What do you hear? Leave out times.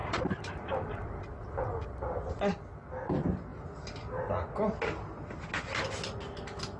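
Scattered clicks and knocks from a paint spray gun, its cup and plastic bottles being handled while the gun is cleaned.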